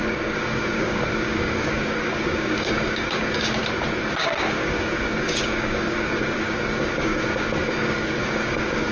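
Red Tombow coloured pencil shading on paper, with faint scratching over a steady hum. A few light clicks come around the middle, the loudest a brief scrape-and-knock of hand or pencil against the paper about four seconds in.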